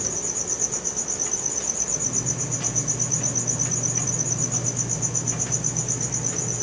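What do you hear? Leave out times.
Crickets chirping at night in a continuous, rapidly pulsing high-pitched trill.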